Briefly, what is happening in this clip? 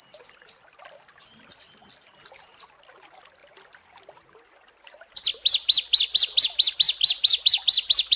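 Female bar-winged prinia (ciblek) calling to attract males. It gives a few short bursts of arching high notes.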